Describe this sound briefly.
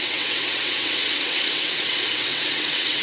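A freight train's last tank cars roll by with a steady hiss of steel wheels on rail.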